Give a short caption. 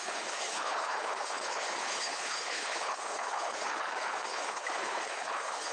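Freight train of tank cars rolling past close by: a steady rush of steel wheels on rail, broken by frequent clicks and knocks from the wheels.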